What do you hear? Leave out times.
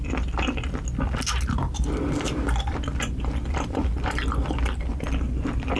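Close-miked eating: a person chewing a mouthful of food, with many small sharp mouth clicks and wet chewing noises following one another quickly.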